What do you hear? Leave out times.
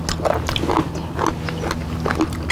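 Close-up eating sounds of several people eating braised sea squirts: wet chewing and biting with many small clicks and smacks.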